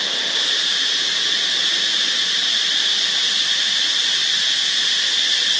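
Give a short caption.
Steady chorus of forest insects: an unbroken, even high-pitched buzz that holds at one level without pause.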